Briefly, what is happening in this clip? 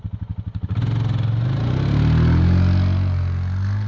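Quad bike engine idling with a rapid, even beat.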